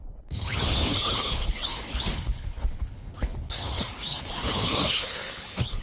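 Arrma Big Rock Crew Cab 3S BLX, a brushless electric RC truck, driving over dirt and snow: a high motor whine rising and falling with the throttle over tyre rumble, with a couple of sharp knocks about three and five and a half seconds in.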